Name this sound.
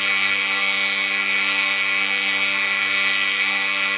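TIG welding arc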